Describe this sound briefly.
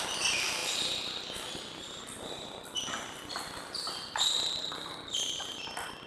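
Table tennis rally: the celluloid-type ball clicking off the bats and the table, many sharp clicks in quick irregular succession, some with a brief high ring.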